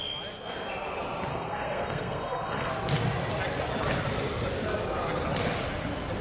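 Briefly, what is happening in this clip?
Voices chattering and a basketball bouncing in a large hall.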